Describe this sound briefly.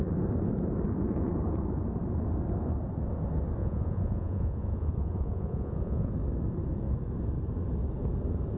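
Jet noise from A-10 Thunderbolt II aircraft and their twin TF34 turbofan engines, a steady low rumble across the airfield.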